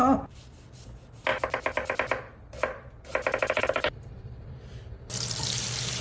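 Chef's knife chopping a shallot on a cutting board in two quick runs of sharp strokes, about eight or nine a second, after a brief pitched sound right at the start. About five seconds in, minced shallot goes into hot oil and butter in a pan and starts to sizzle steadily.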